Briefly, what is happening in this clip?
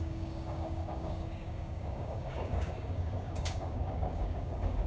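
Metro train, an Alstom-built Nanjing Metro Line 2 train, heard from inside the car while running at speed.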